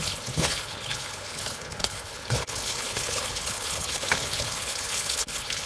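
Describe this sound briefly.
Minced beef and sour cream sauce sizzling steadily in a frying pan, with a wooden spatula knocking and scraping against the pan at irregular moments as spinach farfalle is stirred through.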